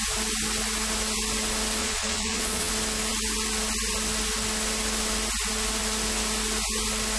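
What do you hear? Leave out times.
Steady electrical hum with a stack of overtones over a faint hiss.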